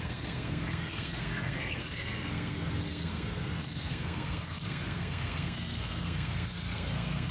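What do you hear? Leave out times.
Outdoor forest ambience.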